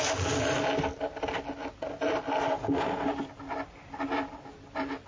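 Small plastic toy car pushed by hand across a wooden tabletop: its wheels roll and scrape in uneven spurts, louder in the first couple of seconds and fading toward the end.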